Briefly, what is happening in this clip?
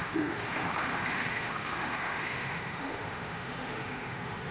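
Purple yam fries deep-frying in hot oil in a wok: a steady sizzle of bubbling oil, with a few light knocks of a metal slotted spatula against the pan.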